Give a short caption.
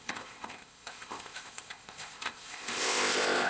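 A red SATA cable being handled and pulled out of a desktop computer case: a few faint clicks.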